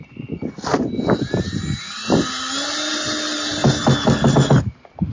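A cordless drill drives a number six, three-quarter-inch stainless steel screw into a camper window frame. After some handling knocks, the motor whines steadily for a few seconds, rising a little in pitch, and ends in a quick run of clicks.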